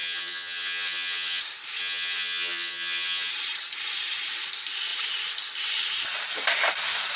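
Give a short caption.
Breath hissing through a small plastic funnel as a giant soap bubble is blown, in steady pushes.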